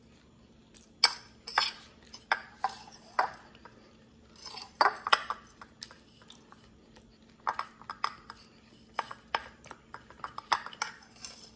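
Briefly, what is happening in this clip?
Metal spoon clinking and scraping on a glass plate of spaghetti with manioc flour, in scattered irregular strikes, with close-up chewing between them.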